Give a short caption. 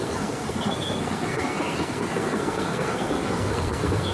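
A distant steam train working along the line, heard faintly as a steady rumble with irregular knocks. Birds chirp over it.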